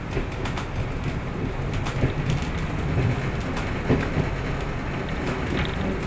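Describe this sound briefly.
Class 122 'Bubble Car' diesel railcar on the move: a steady diesel drone under the rumble of wheels on rails, with irregular clicks and knocks scattered through.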